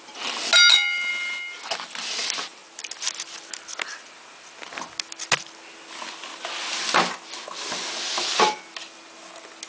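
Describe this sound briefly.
Handling noise of clicks, knocks and rustles.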